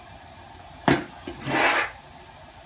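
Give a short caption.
Football helmet being handled at a sink: sharp knocks of the helmet and facemask against a hard surface.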